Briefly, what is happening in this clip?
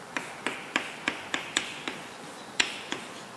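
Chalk writing on a blackboard: a string of irregular sharp taps as the chalk strikes the board, with short scratchy strokes between them.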